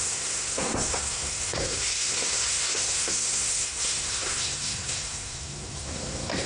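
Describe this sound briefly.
Pad thai noodles, bean sprouts and meat sizzling in a hot wok, stirred with a metal ladle that clicks and scrapes against the pan.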